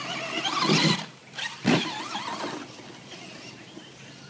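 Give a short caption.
Traxxas Slash VXL RC truck's brushless electric motor whining in several short high-pitched bursts as it is driven and accelerated across grass.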